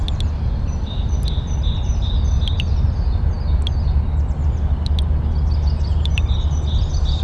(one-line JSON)
{"title": "Friedhof Columbiadamm, Berlin, Deutschland - cemetery, spring ambience, water bassin, drops", "date": "2019-04-19 09:15:00", "description": "water bassin, dripping tap, cemetery Friedhof Columbiadamm, spring ambience\n(Sony PCM D50, Primo EM172)", "latitude": "52.48", "longitude": "13.41", "altitude": "50", "timezone": "Europe/Berlin"}